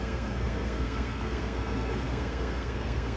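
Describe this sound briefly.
Steady room noise: an even hiss with a low hum underneath, unchanging throughout.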